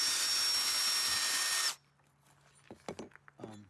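Power drill running steadily with a high whine for about two seconds as it tightens a nylon lock nut down onto a bolt, then stopping abruptly. A few faint clicks follow.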